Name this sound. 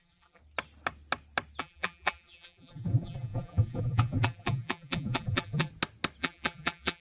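tool strikes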